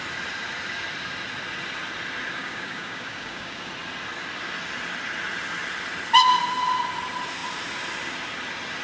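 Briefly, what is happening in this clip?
LNWR 'Coal Tank' 0-6-2T steam locomotive No. 1054 getting under way.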